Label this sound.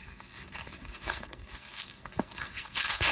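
foil wrapper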